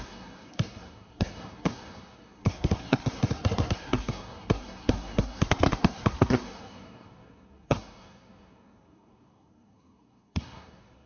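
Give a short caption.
Aerial firework shells bursting overhead.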